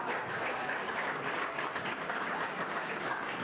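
A roomful of students applauding, dense steady clapping.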